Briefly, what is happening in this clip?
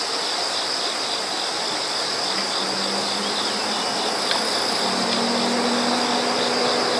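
Insects chirping in a steady chorus of rapid, even pulses.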